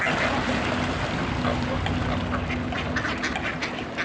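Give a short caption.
A large flock of mallards quacking without pause, many calls overlapping.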